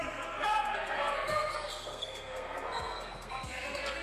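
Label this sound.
basketball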